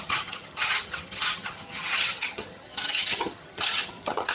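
A knife cutting pieces off a crisp apple by hand, in an uneven run of short crunches, with chunks dropping into a plastic blender cup.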